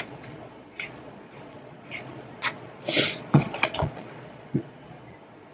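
An AirPods retail box being handled and opened on a desk: scattered light taps and knocks of cardboard, a short rustle about three seconds in, a quick run of sharp knocks right after, and a dull thud near five seconds.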